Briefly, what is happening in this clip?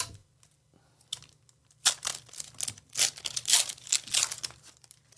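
Foil wrapper of a Panini Elite Extra Edition baseball card pack being torn open and crinkled by hand. The rips and crinkles come unevenly.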